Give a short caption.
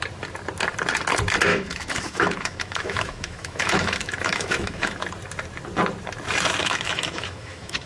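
Handling noises from wiring being fitted into a washing machine's frame.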